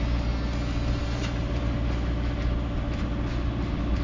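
Sailboat's engine running steadily as the boat motors through choppy water, with wind and water noise over it.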